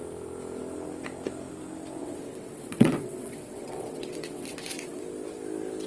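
Leafy greens being handled in a metal wok of soup, with one sharp knock about three seconds in and a few light metallic clicks near the end as a ladle starts turning the greens. A steady low hum runs underneath.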